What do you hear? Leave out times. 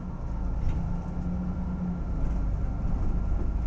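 Inside a moving bus: engine and road rumble with light rattles from the cabin and a thin steady whine above it. It starts after a brief silence.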